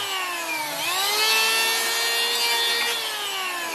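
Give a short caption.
HiKOKI P20SB electric hand planer running and cutting along a wooden board in repeated passes.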